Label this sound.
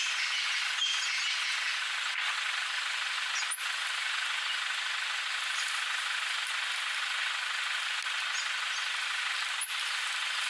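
bird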